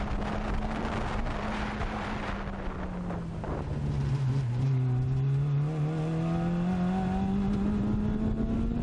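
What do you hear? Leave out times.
Fiat 850 Spyder's small four-cylinder engine heard from the open cockpit on an autocross run: it holds steady revs.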